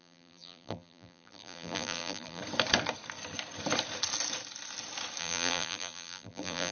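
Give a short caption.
Hard-candy lollipops being crushed in a hand-cranked cast-metal meat grinder: several long bouts of crunching and grinding, broken by pauses.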